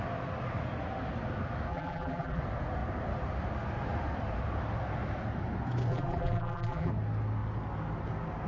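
Steady road traffic on a bridge, with one vehicle passing louder about five and a half seconds in.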